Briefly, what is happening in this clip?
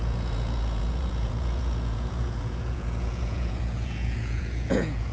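Mahindra 575 DI XP Plus tractor's four-cylinder diesel engine running steadily while pulling a rear-mounted implement through soil.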